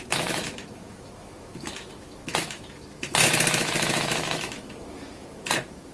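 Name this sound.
model engine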